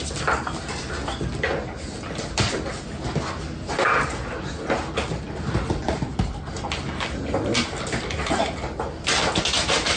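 Bullmastiff puppies playing and scuffling, their paws and bodies clattering on a hard floor, with short puppy vocal sounds and one louder yelp about four seconds in.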